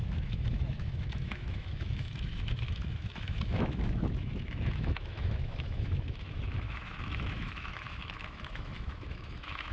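Wind buffeting the microphone of a camera carried along on a run: a steady low rumble. Through it come light ticks of running steps on a gravel path, and a brighter hiss rises about two-thirds of the way in.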